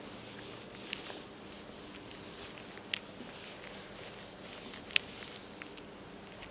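Whiteboard eraser wiping across a whiteboard, a faint rubbing hiss, with three sharp ticks; the loudest comes about five seconds in.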